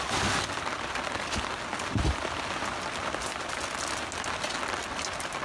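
Steady rain falling on a plastic tarp overhead, with many separate drop hits. A single dull thump about two seconds in.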